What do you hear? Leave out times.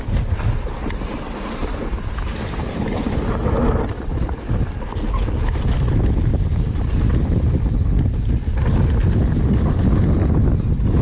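Wind rushing over an action camera's microphone during a mountain-bike ride, with scattered knocks and rattles from the bike over rough ground.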